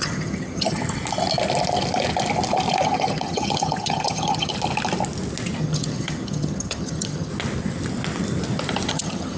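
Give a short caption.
Campfire crackling, with sharp pops and snaps at irregular moments. Ducks quack in the background.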